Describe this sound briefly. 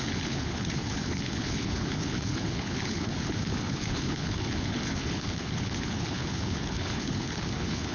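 Open fire burning a pile of nylon snow pants, coats and jackets, rushing and crackling steadily.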